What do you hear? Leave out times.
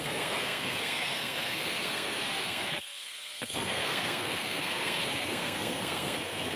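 Angle grinder with a cutting disc slicing through a coconut shell: a loud, harsh grinding rasp.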